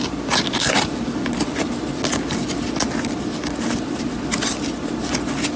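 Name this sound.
trading cards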